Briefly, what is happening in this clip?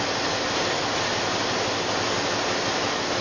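Ship's diesel generator engines running in the engine room: a loud, steady roar with faint steady high whines.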